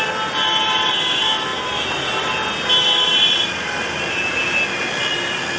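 City traffic noise: a steady rumble of road traffic with several short car horn toots scattered through it.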